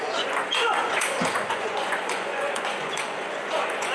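A few sharp clicks from a celluloid table tennis ball being struck and bouncing as a rally ends, the loudest just over a second in.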